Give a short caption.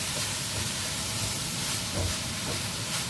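Chopped napa cabbage sizzling in a hot wok as it is stir-fried.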